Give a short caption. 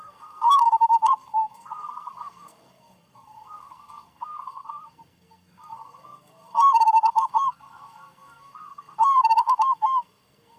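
Local zebra dove (perkutut) singing.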